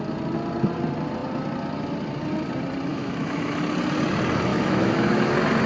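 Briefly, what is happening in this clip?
Small hatchback car's engine running at low speed as it drives slowly across tarmac, growing louder as it approaches.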